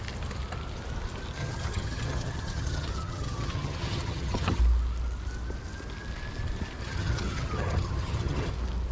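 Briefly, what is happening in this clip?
A siren wailing: one tone climbs slowly.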